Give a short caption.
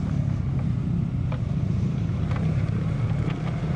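Small mini motorcycle engines running and revving up and down while riding, with wind rush over the microphone.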